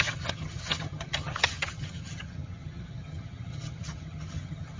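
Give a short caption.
Lined notebook paper rustling and crinkling as the pages are handled and turned, in two spells of short crackles, over a steady low hum.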